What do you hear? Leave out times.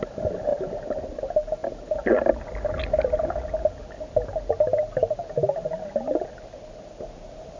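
Underwater water noise heard through a camera's waterproof housing: gurgling and crackling over a steady hum.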